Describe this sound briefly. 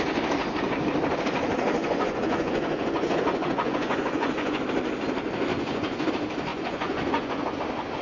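Diesel-fired steam locomotive hauling a train of passenger carriages past at speed.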